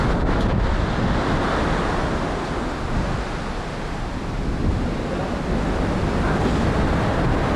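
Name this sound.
wind and waves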